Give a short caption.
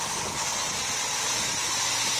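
A 1998 Mack RD688S truck's diesel engine idling steadily.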